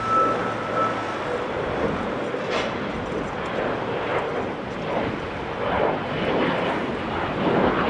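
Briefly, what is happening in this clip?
Airport jet noise: a steady high whine comes and goes over a background rumble.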